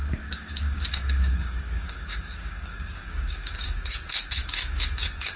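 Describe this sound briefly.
Small clicks and ticks of a metal eyepiece barrel and a 3D-printed washer being handled and fitted onto the eyepiece's threads.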